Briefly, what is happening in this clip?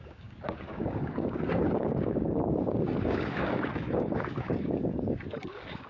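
Kayak paddling.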